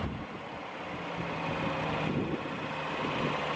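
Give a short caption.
1967 Chevrolet C-50 truck's gasoline engine under way.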